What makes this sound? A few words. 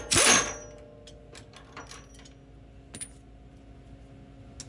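air ratchet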